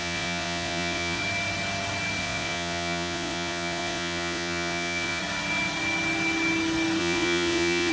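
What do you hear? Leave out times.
Steady whir and hiss of a C.R. Onsrud CNC router's running machinery, its vacuum hold-down pumps and dust extraction, with a steady hum and a high whine.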